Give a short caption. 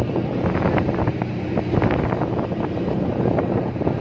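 A vehicle driving, heard from inside: steady engine and road rumble with wind buffeting the microphone through a mesh-grilled window, and a few small rattles.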